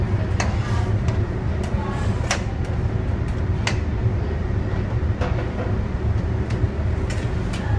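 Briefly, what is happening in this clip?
Steady low rumble of a busy kitchen with a gas burner on high flame, broken by scattered sharp clacks as lobster shells knock against a stainless steel pan and the stockpot while the lobsters are dropped into boiling water.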